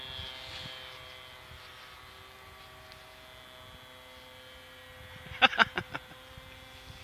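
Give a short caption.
Radio-controlled model airplane flying overhead.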